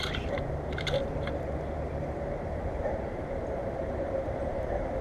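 Starlings and a red-winged blackbird pecking at peanuts and seed on a platform feeder: a few sharp taps and crunches in the first second and a half, over a steady low rumble and a faint hum.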